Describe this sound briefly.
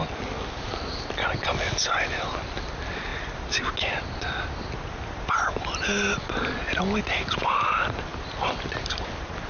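Men whispering in short, hushed exchanges, with scattered light crackles and snaps of footsteps on dry twigs on the forest floor.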